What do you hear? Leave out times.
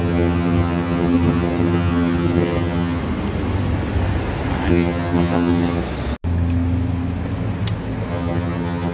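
Low rumble of vehicle engines running at idle, continuous and shifting, with scattered light clicks and knocks of handling and faint voices.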